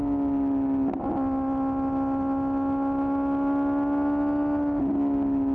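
2009 Kawasaki ZX-10R's 998 cc inline-four with a full aftermarket exhaust, running at a steady high engine speed under way. The engine note holds nearly level, with a short break in it about a second in and another near the end.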